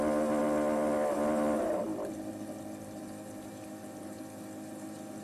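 Keurig coffee brewer giving off a loud, low, foghorn-like drone for about two seconds. It then drops to a quieter steady hum that carries on.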